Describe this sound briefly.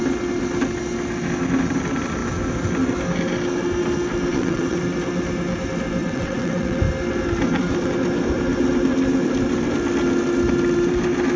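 Clay 3D printer running as it extrudes and moves its print head.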